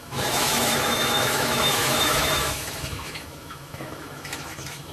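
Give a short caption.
A few light knocks.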